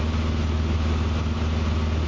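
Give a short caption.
Cessna 150's four-cylinder Continental O-200 engine and propeller droning steadily in cruising flight, heard inside the cockpit. The pitch and level stay constant.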